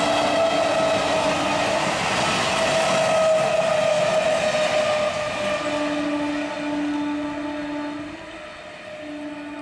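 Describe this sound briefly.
Electric multiple unit local train running past at speed.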